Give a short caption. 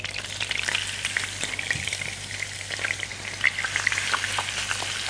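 Spice-coated chicken fillet pieces sizzling and crackling as they are laid into hot fat in a frying pan, the frying getting louder as more pieces go in.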